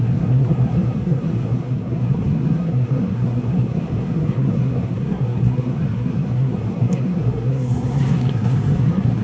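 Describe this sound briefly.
Steady low hum throughout, with a few faint clicks and soft handling sounds as toppings are placed into a ceramic bowl of soba with wooden chopsticks.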